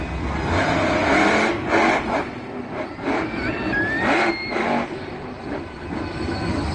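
Monster truck engine running and revving repeatedly, in several loud swells over a steady low rumble.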